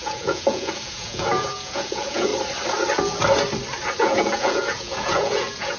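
Chopped garlic and butter sizzling in a hot pan, with a wooden spoon stirring and scraping across the pan bottom in irregular strokes.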